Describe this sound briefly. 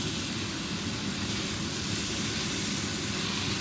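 Cabbage, carrot, onion, garlic and ginger frying in hot oil in a pan.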